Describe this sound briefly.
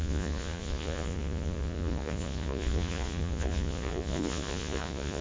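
Wind rumbling on the microphone over rushing river water, with a hooked salmon splashing and thrashing at the surface near the bank.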